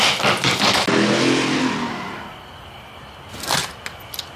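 Quick running footsteps on a hard floor. About a second in, a rushing noise with a low hum that fades away, then quiet with a single soft knock near the end.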